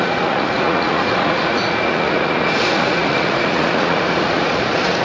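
Boeing 767-300ER's twin jet engines at takeoff thrust during the takeoff roll: a loud, steady rushing roar with a faint high whine running through it.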